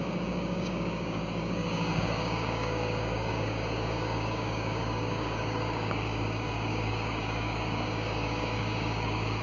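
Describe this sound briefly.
2013 Subaru Outback's engine idling, heard from inside the cabin as a steady low hum.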